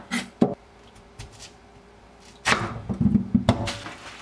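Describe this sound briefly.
Kitchen knife slicing a peeled Korean radish on a wooden cutting board.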